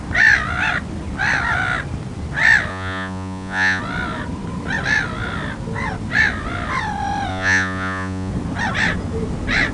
woudsend: lynbaen - the city, the country & me: seagulls
fighting seagulls
the city, the country & me: june 21, 2011
Woudsend, The Netherlands, 21 June 2011